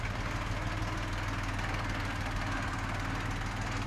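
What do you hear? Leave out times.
2007 Jinma tractor's diesel engine running steadily as the tractor is driven.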